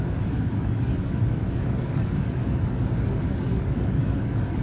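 A steady low rumbling hum, even throughout, with nothing else standing out.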